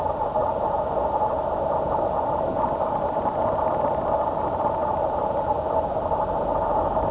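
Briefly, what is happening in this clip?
Slow-moving road traffic: the engines of a heavy lorry and its escort vehicles running, over a steady hum.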